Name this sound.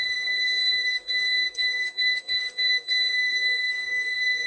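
buzzer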